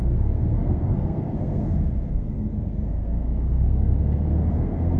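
Dump truck's diesel engine and road noise heard from inside the cab while driving: a steady low drone, swelling a little about four seconds in.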